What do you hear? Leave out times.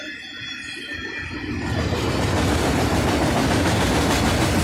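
Freight train of autorack cars rolling past close by. A thin high wheel squeal comes first.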